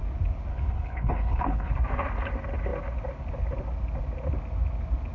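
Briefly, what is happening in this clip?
Close-up mouth sounds of someone chewing food with open-mouthed smacking, with a few sharp clicks.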